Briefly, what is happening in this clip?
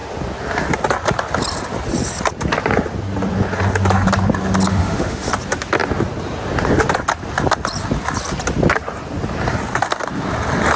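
A skateboard on urethane wheels rolling and carving on concrete, with its Independent Stage 11 Hollow trucks grinding on coping. Many sharp clacks and knocks come from the wheels and board hitting down.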